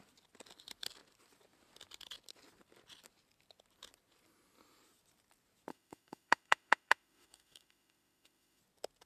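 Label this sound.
knife carving wood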